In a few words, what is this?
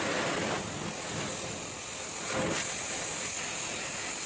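gas torch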